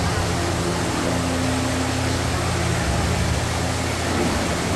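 Steady rushing noise like running water, with a low droning hum beneath it: the ambient sound of an indoor dark boat ride.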